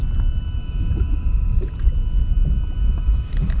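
Steady low rumble of wind and water around a small boat drifting on open water, with a few faint steady whining tones above it.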